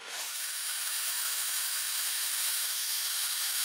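Loose LEGO bricks rattling steadily in a stack of 3D-printed plastic sorting trays as it is shaken to sift the smaller pieces down through the layers. The rattle starts a moment in.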